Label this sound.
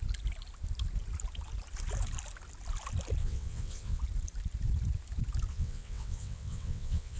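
water lapping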